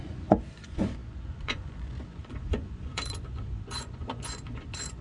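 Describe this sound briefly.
Sharp metallic clicks from the socket wrench on the oil-pan drain plug as the plug is worked loose.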